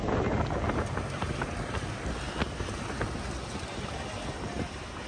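Wind buffeting the microphone over a steady low rumble, with scattered small clicks and knocks.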